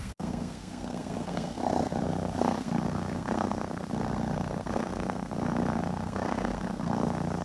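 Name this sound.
cat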